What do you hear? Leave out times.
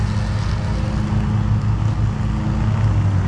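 Riding lawnmower engine running at a steady speed, a constant low drone.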